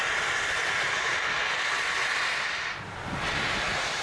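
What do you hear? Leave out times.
Steam locomotives hissing steadily, with the hiss surging louder several times.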